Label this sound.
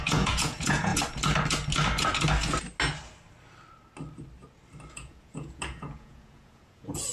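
keyway broach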